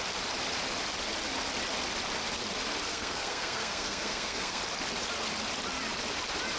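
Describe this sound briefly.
Steady rushing of fast-flowing river water running high.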